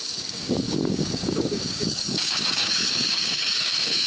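Water from a fire hose nozzle spraying upward and falling back as a steady hiss and splatter, growing louder about two and a half seconds in.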